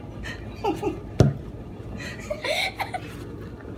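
Brief wordless vocal sounds from a person, like short snickers or chuckles, twice, with one sharp knock about one and a half seconds in.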